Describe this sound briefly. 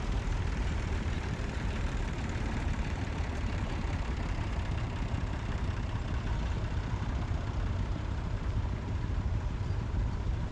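Vintage farm tractor engines running steadily at low revs as several tractors wait at a junction.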